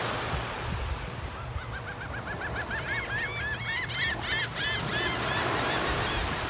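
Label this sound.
gull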